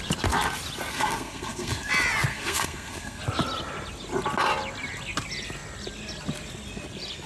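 Goats on stony ground: scattered sharp hoof knocks and shuffling, with a short harsh animal call about two seconds in and one loud sharp knock a little past halfway.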